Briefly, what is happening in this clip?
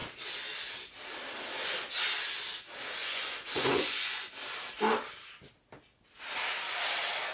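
A man breathing in and out of a rubber balloon of laughing gas (nitrous oxide): repeated airy, hissing breaths with the rubber rubbing against his lips and hands, broken by brief pauses.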